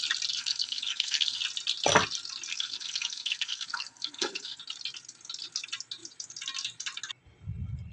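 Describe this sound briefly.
Spring rolls deep-frying in hot oil: a steady sizzle with fine crackling that thins out as they are lifted from the oil in a wire strainer.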